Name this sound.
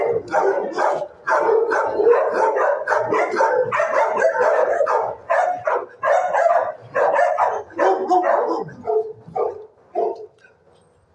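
dogs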